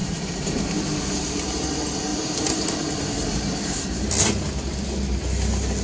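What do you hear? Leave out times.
Off-road 4x4's engine running steadily at low speed, heard from inside the cab while crawling a rutted dirt trail, with a few sharp clicks and knocks from the vehicle over the bumps.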